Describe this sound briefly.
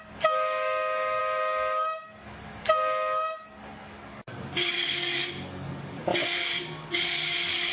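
Motorcycle horns sounded in alternating sets of three or four blasts. One set is the Honda Shadow 1100's original twin electric horns, giving a two-note beep. The other is the Euroblast 142 dB semi-air horn, giving a lower, harsher and brassier single-note blare.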